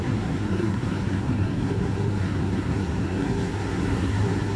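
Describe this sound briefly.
Shantui crawler bulldozer's diesel engine running steadily under load while pushing sand.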